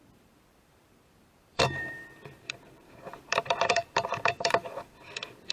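A single sharp rifle shot about one and a half seconds in, with a short ringing tail. It is followed by a quick run of metallic clicks and clinks, most of them about three and a half to four and a half seconds in.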